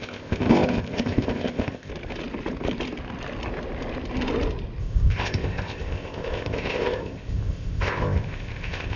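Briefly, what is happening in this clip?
Propain Tyee enduro mountain bike rolling fast downhill over a dry, rocky dirt trail: tyres crunching over loose ground, with chain and frame rattling and many sharp knocks as it hits bumps and rocks.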